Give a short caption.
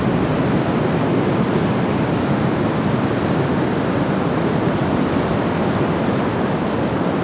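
Steady wash of ocean surf, with wind rumbling on the microphone.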